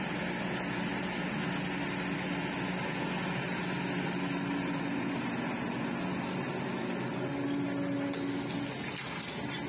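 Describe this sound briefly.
Diesel engines of a Kobelco crawler excavator and a Mitsubishi Canter dump truck running steadily while the excavator loads sand and gravel into the truck's bed, with a few sharp knocks.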